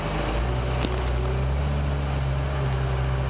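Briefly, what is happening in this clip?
JCB wheel loader's diesel engine running under load, its speed rising and falling in steps as the loader digs into a manure heap and lifts its bucket, with a tractor engine running alongside.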